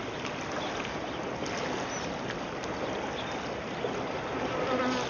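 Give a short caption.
Steady wash of calm shallow sea water with some wind.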